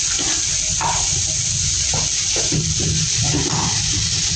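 Steady hiss of semolina halwa cooking in a steel pot, with a few short soft knocks and scrapes scattered through it.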